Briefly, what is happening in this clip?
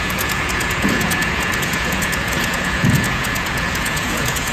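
A model train running on a show layout, heard over the steady background din of a busy exhibition hall.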